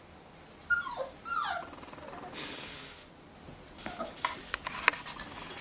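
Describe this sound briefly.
Jack Russell Terrier puppy at play with a squeaky toy.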